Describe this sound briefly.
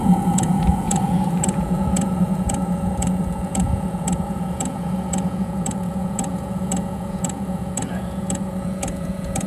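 Espar Hydronic diesel coolant heater running after it has fired.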